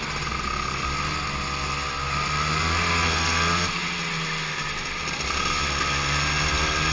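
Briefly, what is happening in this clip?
Go-kart engine heard from on board while racing, its revs climbing and dropping again and again, falling for each corner and rising along the straights.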